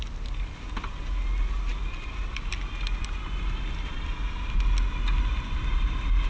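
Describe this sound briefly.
E-bike ridden along a paved path: low wind rumble on the microphone, a faint steady motor whine, and a few light clicks.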